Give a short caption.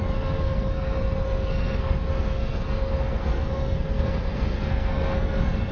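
Loud, steady low rumble with a constant droning hum held throughout, from a docking oil tanker's machinery mixed with wind on the microphone.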